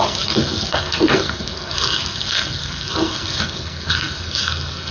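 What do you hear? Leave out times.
Wooden spatula stirring soaked sago pearls (sabudana) with potato in a frying pan: irregular scrapes and taps against the pan.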